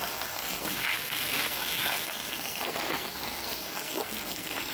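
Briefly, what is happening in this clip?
Garden hose spray nozzle hissing faintly as water patters onto soil and leaves, with a few light clicks.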